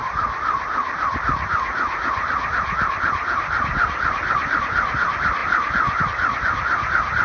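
Kolecer, a Sundanese two-bladed wind propeller on a bamboo pole, spinning in the wind and giving a loud humming whir that wavers up and down about four times a second with each pass of the blades. Its pitch creeps a little higher toward the end.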